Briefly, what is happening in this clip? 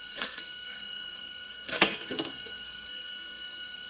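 Homemade 50 cal induction annealer cycling.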